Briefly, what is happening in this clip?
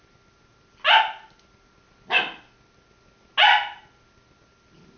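Labradoodle puppy barking at its own reflection.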